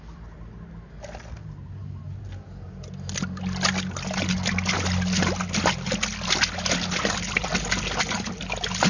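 A hand sloshing and swishing a plastic toy about in a basin of muddy water, the splashing becoming busy and continuous about three seconds in.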